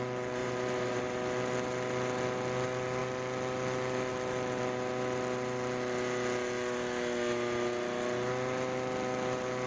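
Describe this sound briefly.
Electric motor and pusher propeller of a HobbyKing Bix3 RC plane in flight, a steady whine holding nearly one pitch, over wind noise on the onboard microphone.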